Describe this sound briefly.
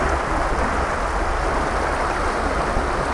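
Creek water rushing over rocks.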